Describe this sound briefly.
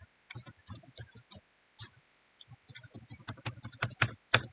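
Typing on a computer keyboard.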